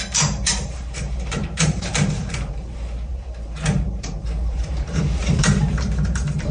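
Scattered small clicks and taps of a screwdriver and wiring being worked at a terminal inside a metal changer cabinet, irregular and light, over a steady low hum.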